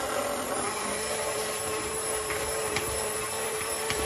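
Immersion blender running in a saucepan, puréeing butternut squash soup: a steady motor whine over the churning of the soup, settling to an even pitch about a second in.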